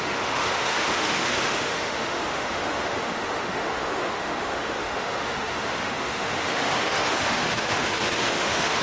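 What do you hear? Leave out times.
Ocean surf breaking and washing on a beach: a steady rush of water that swells and fades as each wave comes in.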